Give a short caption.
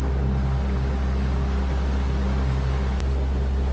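Boat's outboard motor running at a steady speed, heard from on board as a loud, even low drone.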